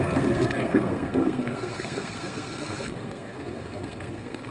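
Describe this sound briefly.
Scuba diver's regulator exhalations heard underwater.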